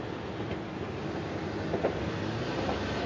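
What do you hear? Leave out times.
Railway level-crossing warning alarm ringing while an Izuhakone Railway Sunzu Line electric train approaches and passes, its wheels rumbling and clacking over the rail joints.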